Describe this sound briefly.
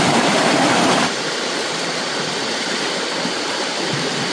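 Flowing stream water rushing steadily.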